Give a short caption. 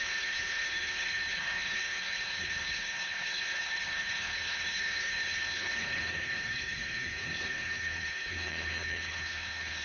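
Electric motor of a KDS 450Q radio-controlled model in flight, heard from the on-board camera's microphone.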